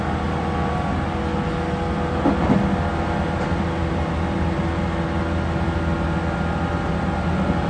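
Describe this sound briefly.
117 series electric train running at steady speed, heard from inside the passenger car: a steady whine from its traction motors and gears over the rumble of wheels on rail, with a few brief knocks.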